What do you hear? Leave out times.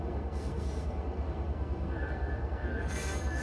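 MBTA commuter train standing at a station platform with its steady low engine drone.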